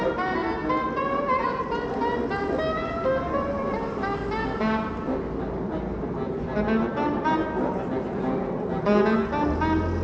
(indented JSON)
{
  "title": "Stargarder Str., Berlin, Germany - 2 Saxophonists entertain the street from above",
  "date": "2020-03-28 19:03:00",
  "description": "I just happened to be cycling past when 2 saxophonists started playing from high windows on opposite sides of the street and people stop to listen. So a hurried recording to capture the moment. Traffic still passes and there's a rare plane. My area has had none of the mass applause for health workers or coordinated bell ringing describe from elsewhere. But spontaneous individual sonic acts definitely fit with the Berlin character and this is one of them. I really like that until the applause happens in the recording you have no idea other people are there. The clapping reverberating from the walls reveals not only them but the size and dimensions of the street.",
  "latitude": "52.55",
  "longitude": "13.42",
  "altitude": "59",
  "timezone": "Europe/Berlin"
}